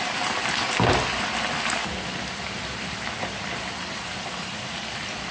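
Kakara pitha dumplings deep-frying in hot oil: a steady bubbling sizzle. A single knock about a second in, from the wooden spatula against the pan.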